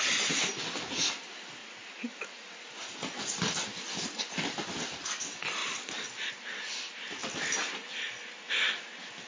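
A Shetland sheepdog scrambling about on a couch after a laser dot, its breathing and movement coming as short, uneven bursts of sound.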